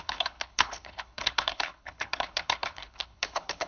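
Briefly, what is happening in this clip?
Fast computer keyboard typing, a dense run of key clicks without a break.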